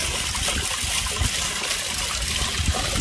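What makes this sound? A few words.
fountain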